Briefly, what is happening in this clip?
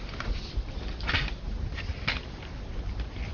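Plastic CD jewel case being opened by hand.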